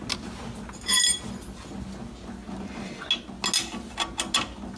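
Metal clinks of a 24 mm combination wrench against a knock sensor's hex on the cast-iron engine block: one ringing clink about a second in, then a quick run of sharp clicks near the end as the wrench is fitted over the sensor to tighten it.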